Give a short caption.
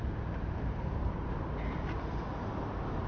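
Street traffic noise, a steady low rumble of passing vehicles.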